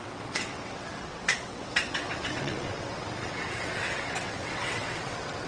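Steady workshop background noise with a few sharp knocks and clicks in the first three seconds.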